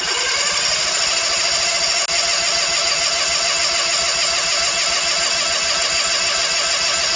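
Starter motor of a Case 1816C skid steer's gas engine cranking for about seven and a half seconds. It is a steady whine that picks up speed at first and cuts off suddenly. The engine does not catch, and the owner wonders whether it is out of fuel.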